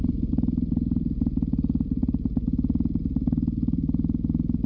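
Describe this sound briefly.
Dirt bike engine running while riding on a gravel track, with frequent rattling clicks throughout.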